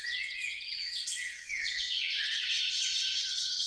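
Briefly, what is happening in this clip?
Several songbirds singing and calling.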